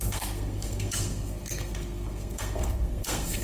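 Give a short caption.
Steel tape measure being stretched out and handled: a scatter of light clicks and rattles from the metal blade, over a steady low hum.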